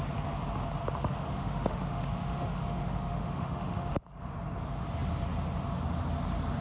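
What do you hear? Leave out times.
Heavy rain of a severe thunderstorm pouring down in a dense, steady roar, with a crackle of drops striking close by and wind swelling a couple of times.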